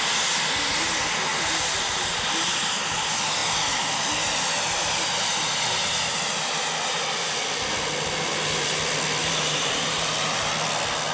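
The twin Garrett TPE331 turboprop engines of a Dornier 228-100 running as the aircraft taxis past: a loud, steady turbine whine with propeller noise, its pitch slowly sliding up and down as the aircraft goes by.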